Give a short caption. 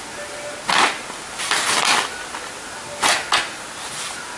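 A long-haired cat grooming its fur close to the microphone.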